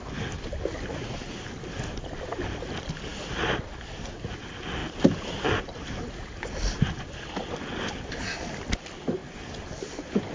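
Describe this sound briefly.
Kayak paddles splashing into river water in irregular strokes over the steady rush of the current, with wind buffeting the microphone.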